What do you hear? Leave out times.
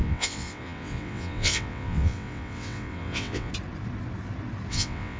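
Light metallic clicks and clinks at irregular intervals, from the thin sheet-metal blades and wire shaft of a handmade pinwheel fishing lure knocking together as it is handled in the fingers, with a few dull handling bumps.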